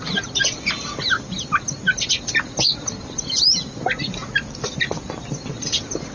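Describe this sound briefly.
Young grey francolins pecking at crumbled feed on bare ground: sharp taps of beaks on the earth mixed with many short, high chirps and soft clucks.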